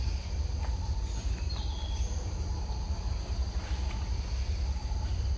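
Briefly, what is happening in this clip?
Outdoor forest ambience: insects singing in steady, unbroken high-pitched tones over a continuous low rumble, with a few faint clicks.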